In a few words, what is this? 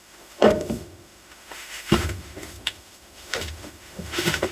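metal rod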